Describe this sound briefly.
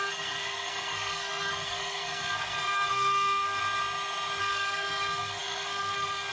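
CNC router's 1.5 kW spindle running steadily as its bit carves into wood, with higher whines coming and going as the head moves.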